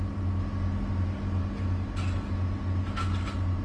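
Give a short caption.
Excavator's diesel engine running steadily, heard from inside the cab.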